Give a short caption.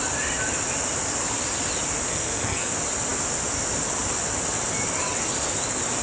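A steady, high-pitched insect chorus over a soft, even hiss, with a few short bursts of chirping bird calls.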